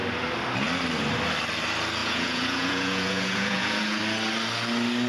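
Motor vehicle engine running, its pitch slowly rising and falling.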